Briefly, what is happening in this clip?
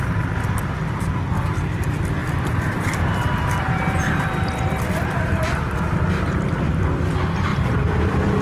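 Iced tea poured from a plastic bottle over crushed ice in a paper cup, with faint trickling and ice crackling. A steady low background rumble runs under it.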